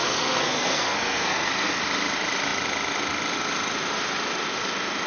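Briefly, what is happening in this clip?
Passenger train hauled by steam locomotive 3801, a C38-class Pacific, rolling past: a steady rumble and hiss from the locomotive and carriages, with a faint steady whine.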